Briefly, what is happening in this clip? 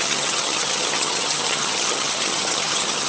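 Steady rain falling.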